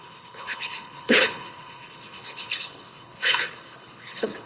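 Fingertips rubbing butter into flour in a mixing bowl, making crumble: irregular soft scratchy rustles, the loudest about one and a half seconds in.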